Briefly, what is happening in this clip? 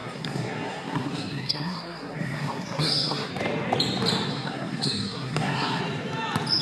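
Basketball bouncing on a hardwood gym floor, echoing in a large hall.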